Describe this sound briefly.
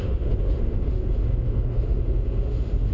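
Cabin noise of an Audi RS4 B5 driven hard: a heavy, steady low rumble of road and engine.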